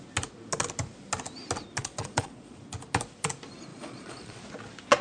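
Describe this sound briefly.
Typing on a laptop keyboard.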